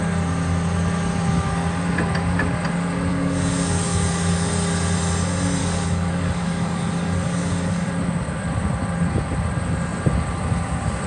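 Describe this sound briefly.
Caterpillar 312E L tracked excavator's diesel engine running steadily while the boom, arm and bucket are worked.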